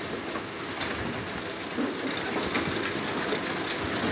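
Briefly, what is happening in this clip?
Cassava harvester running.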